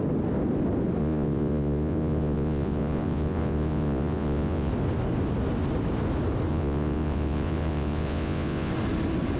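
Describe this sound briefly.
2023 Kawasaki Ninja 1000SX's 1,043 cc inline-four running hard in sixth gear at over 200 km/h, under heavy wind rush.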